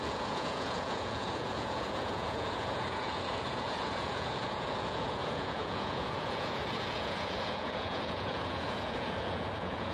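Norfolk Southern mixed freight train's cars rolling past, wheels running steadily on the rails.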